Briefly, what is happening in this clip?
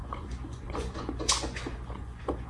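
A person chewing hard-boiled egg with the mouth closed.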